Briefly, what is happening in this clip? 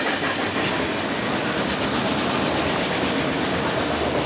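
Freight cars of a passing freight train rolling by at speed: the steady noise of steel wheels running on the rails.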